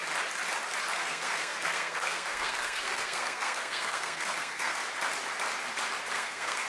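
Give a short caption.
An audience applauding, dense and steady.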